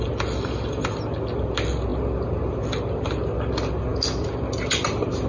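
A person chewing food with the mouth close to the microphone: faint, scattered wet mouth clicks over a steady low room hum.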